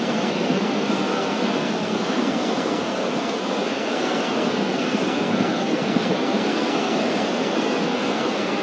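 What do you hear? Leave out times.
Ocean surf breaking on a sandy beach: a steady, even rush of waves with no single crash standing out.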